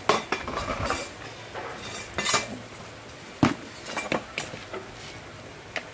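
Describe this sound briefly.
Irregular metallic clinks and knocks of tools and engine parts being handled while a brush cutter's engine is worked on by hand.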